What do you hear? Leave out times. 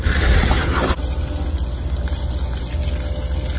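Wind rumbling on the microphone, with water sloshing and scraping from work in a mucky, half-drained swimming pool.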